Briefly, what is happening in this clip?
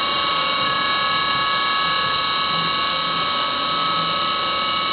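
CNC milling machine cutting a steel plate with a small end mill under flood coolant: a steady spindle whine of several held tones over a constant hiss of cutting and coolant spray.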